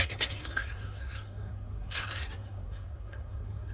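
Scattered light clicks and rubbing from hands working the blade-depth adjustment of a cordless circular saw, over a low steady hum; the saw is not running. The sharpest clicks come near the start and about two seconds in.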